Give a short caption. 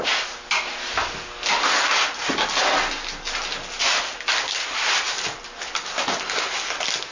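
Irregular knocks, scrapes and swishes of a person moving about and handling things off camera.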